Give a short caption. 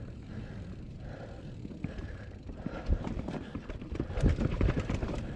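Mountain bike riding a dirt trail: tyres rolling over packed dirt and dry leaves, with rattles and knocks from the bike over roots and bumps, several of them loud.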